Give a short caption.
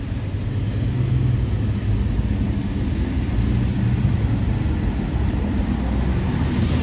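Steady low engine rumble and road-traffic noise.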